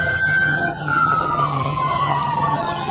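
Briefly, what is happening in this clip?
Siren wailing in slow cycles: each time it rises quickly.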